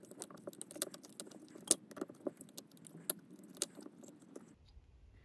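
Light, irregular metallic clicks and clinks of a 2 mm hex key on a folding multi-tool unscrewing a tiny set screw from a bicycle dropper post's remote actuator. The clicking stops about four and a half seconds in.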